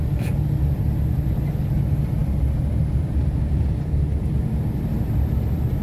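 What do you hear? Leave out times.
Steady low drone of a tractor-trailer's engine and road noise heard inside the cab while cruising.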